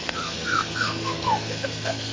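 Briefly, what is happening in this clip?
A litter of young puppies whimpering and yipping in many short, high calls that overlap, over a steady low hum.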